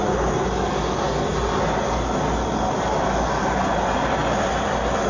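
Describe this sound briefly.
Handheld torch flame hissing steadily as it is passed over wet acrylic pour paint, bringing up cells and popping air bubbles in the surface.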